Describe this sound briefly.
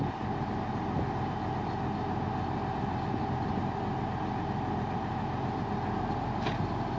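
Slovenian Railways regional passenger train standing at the platform after arriving, idling with a steady mechanical hum and a constant mid-pitched tone.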